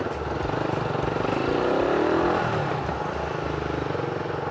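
Suzuki Raider R150's single-cylinder engine running while riding in slow traffic. Its note swells in a brief rev about two seconds in and falls back.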